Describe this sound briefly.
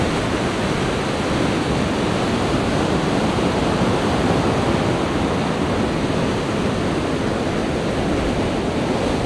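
Sea waves breaking and washing up a sandy beach.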